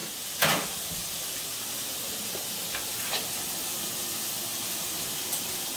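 Food sizzling in a frying pan: a steady hiss, with a sharp clink a little under half a second in and a lighter one a few seconds later as a spoon works in a bowl. The sound cuts off suddenly just before the end.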